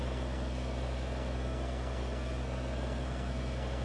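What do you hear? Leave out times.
Kubota BX23S compact tractor's three-cylinder diesel engine running steadily while its backhoe digs, with a few brief dips in its note.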